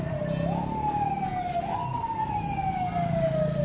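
Vehicle siren sounding in repeated sweeps: each one jumps quickly up in pitch and then slides slowly down. It starts a new sweep about half a second in and again about one and a half seconds in, and the last sweep falls slowly to the end.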